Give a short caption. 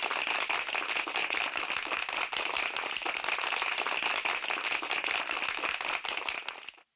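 A group of people applauding.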